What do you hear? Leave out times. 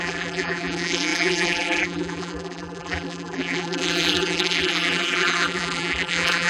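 Motocross dirt bike engines revving hard and backing off again and again, the pitch rising and falling as the bikes accelerate, jump and corner.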